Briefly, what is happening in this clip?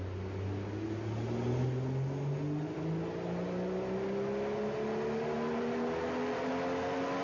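BMW M140i's turbocharged straight-six, stage 2 tuned and breathing through an Akrapovic downpipe and M Performance cat-back exhaust, running on a chassis dyno.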